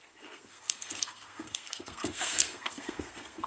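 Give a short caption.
Two dogs play-wrestling.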